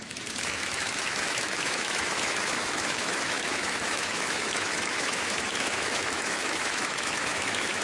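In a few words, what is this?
audience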